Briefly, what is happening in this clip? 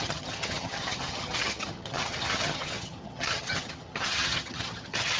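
Aluminium foil being pulled open by hands in silicone gloves.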